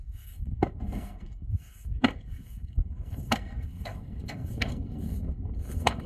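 A series of sharp knocks, about one every second and a quarter, over a steady low rumble.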